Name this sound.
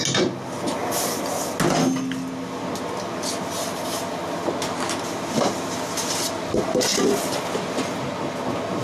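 lathe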